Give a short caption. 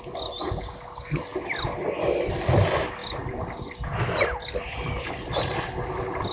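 Elephants drinking at a waterhole: water splashing and trickling as they draw it up in their trunks, over steady insect chirring.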